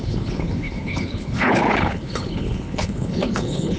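A horse blows out once, a short noisy snort about one and a half seconds in, with a few faint clicks around it.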